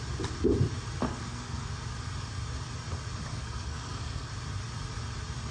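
Steady low drone of a running carpet-cleaning machine, its engine and vacuum heard through the house. A dull thump about two thirds of a second in, with a lighter knock half a second later.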